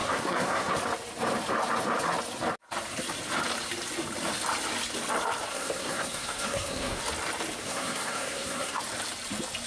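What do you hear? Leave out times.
Water trickling and splashing, with many short irregular splashes and knocks over a steady wash of noise.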